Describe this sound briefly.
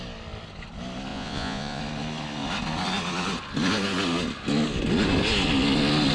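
Dirt bike engine running under throttle, its pitch rising and falling.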